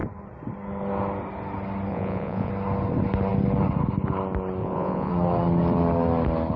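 Small propeller plane's engine droning steadily as the aircraft spins down, shifting slightly in pitch about five and a half seconds in.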